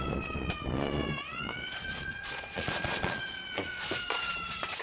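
A siren wailing: its pitch slides slowly down, swoops back up about one and a half seconds in, then slides down again before cutting off suddenly near the end. Short knocks and thumps from the moving camera sound under it.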